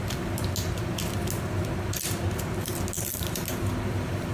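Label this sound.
plastic packaging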